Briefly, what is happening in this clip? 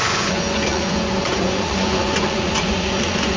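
An engine idling with a steady hum.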